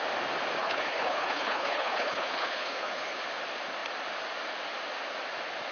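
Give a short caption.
Ocean surf breaking on a beach.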